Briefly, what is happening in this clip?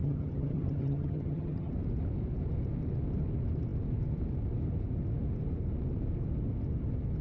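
Car being driven: a steady low rumble of road and engine noise that stays even throughout.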